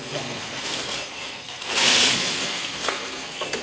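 Loose plastic Lego bricks rattling as several hands sift and rummage through a pile on a table, loudest briefly about two seconds in.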